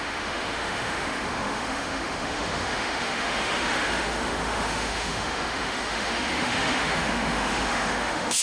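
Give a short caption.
Hakodate City Tram car 9602, a 9600-series low-floor streetcar, rolling slowly over curved depot track with a steady rumble of wheels and running gear.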